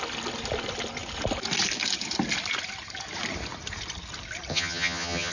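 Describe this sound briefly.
Water trickling and pouring from a hose into a plastic drum.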